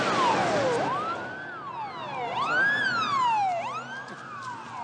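Emergency vehicle siren wailing, each cycle rising quickly and then falling slowly, about every second and a half. A second wailing siren joins about halfway through, slightly out of step with the first.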